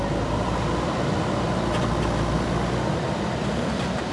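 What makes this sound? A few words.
backhoe loader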